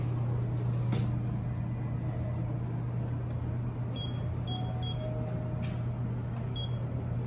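Short high-pitched beeps from a Fujitec elevator car's floor-button panel as the 5 button is pressed again and again: three quick beeps about halfway through, then two more near the end. A steady low hum in the car runs underneath.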